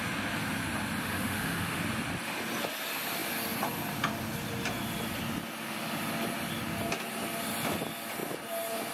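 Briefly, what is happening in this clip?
Hitachi Zaxis 350H excavator's diesel engine running under load as it digs and loads soil, with a steady high whine over the engine note.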